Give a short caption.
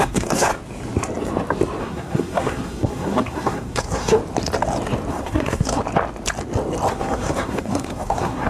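Close-miked chewing and mouth sounds of Spam kimchi fried rice being eaten, with a plastic spoon scraping and clicking on the plate.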